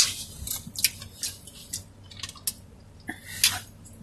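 Close-up eating sounds from someone chewing a taco: sharp wet mouth clicks and smacks, the two loudest just after the start and about three and a half seconds in, with fainter clicks between.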